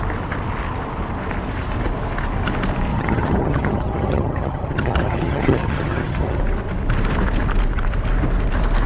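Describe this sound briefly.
Wind buffeting the microphone of a camera on a moving mountain bike, with a steady low rumble, tyres crunching over loose gravel and rocks, and many short clicks and rattles from the bike.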